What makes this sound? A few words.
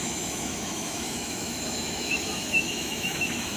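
train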